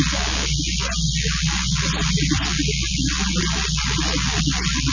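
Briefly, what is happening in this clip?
Steady electrical mains hum under a faint, muffled woman's voice talking.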